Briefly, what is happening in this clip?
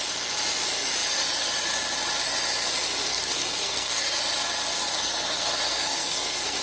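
Porter-Cable stationary belt and disc sander starting up and running loud, grinding the bevel of a steel axe head on the belt with a harsh hiss as sparks fly.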